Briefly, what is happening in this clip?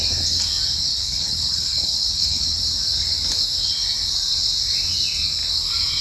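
Steady, high-pitched insect chorus buzzing without a break, with scattered short high chirps over it and a low rumble beneath.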